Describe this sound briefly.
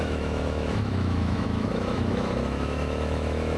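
ATV engine running steadily at speed, its pitch shifting up and down a few times as the throttle changes.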